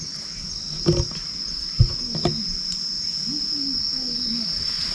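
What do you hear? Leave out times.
Insects droning, one steady high-pitched tone. A few sharp knocks and rubbing sounds cut in.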